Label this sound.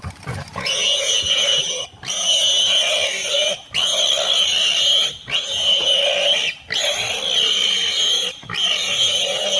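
lion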